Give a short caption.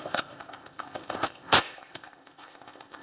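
1918 Gnome rotary aircraft engine.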